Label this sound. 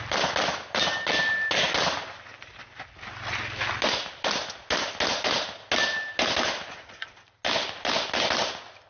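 pistol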